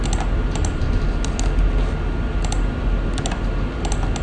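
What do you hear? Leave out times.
Irregular clicking of a computer keyboard and mouse, some clicks in quick runs, over a steady faint hum.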